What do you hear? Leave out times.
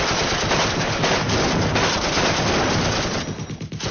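Loud, continuous automatic gunfire: machine guns firing in long overlapping bursts.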